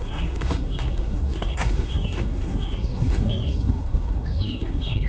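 Small songbirds chirping: short high chirps about twice a second, crowding into a quick chatter of many chirps near the end, with a few soft ticks.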